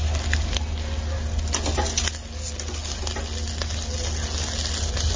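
Whole sea bass grilling over a charcoal grill, sizzling with a steady hiss and scattered sharp crackles, over a steady low rumble.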